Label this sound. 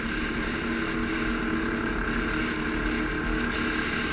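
ATV engine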